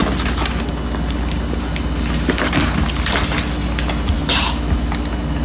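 Yorkshire terrier puppy moving about on a vinyl floor: scattered light taps and clicks of its claws and cone collar, over a steady low hum.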